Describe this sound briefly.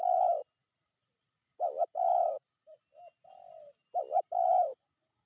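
Spotted dove (tekukur) cooing.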